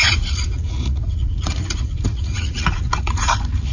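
A plastic action figure and its small accessories being handled: a short rustle at the start, then a few light, scattered plastic clicks and taps.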